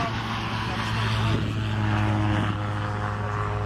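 Small piston engine of a homemade micro helicopter running steadily at idle, with its rotor turning slowly.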